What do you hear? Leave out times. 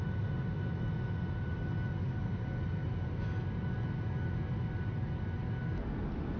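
Steady low rumble of an airliner's engines and rushing air heard inside the passenger cabin in flight, with a faint steady high whine over it.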